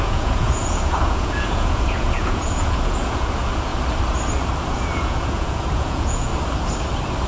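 Outdoor ambience: a low rumble of wind on the microphone, with a bird repeating a short, high chirp every second or two and a few fainter calls in between.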